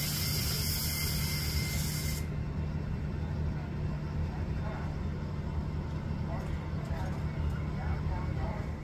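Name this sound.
bus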